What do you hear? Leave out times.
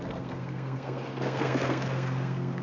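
A boat motor drones steadily out on the river.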